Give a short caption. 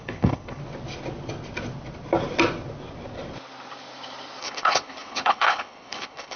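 Scattered clicks and light knocks of small plastic bar clamps and wooden box parts being handled and clamped on a workbench during a glue-up.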